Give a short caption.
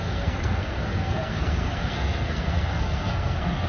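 Outdoor ambience: a steady low rumble, with faint distant voices.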